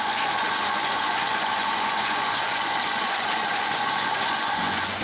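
Water rushing steadily through an Indesit washing machine's detergent drawer as the machine fills, while ACE Gentile liquid is poured into the drawer; the rush dies away near the end.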